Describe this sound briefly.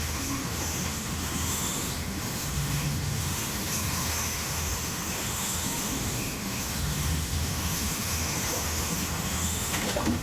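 Several slot cars racing on a large multi-lane track, their small electric motors whining high and rising and falling in pitch over and over as they accelerate and brake around the circuit.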